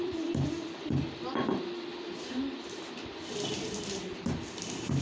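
Hand-turned stone quern grinding gram: stone grinding against stone, with sharp knocks about twice a second that pause for a couple of seconds midway and start again near the end.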